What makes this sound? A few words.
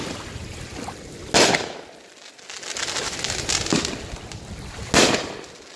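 fireworks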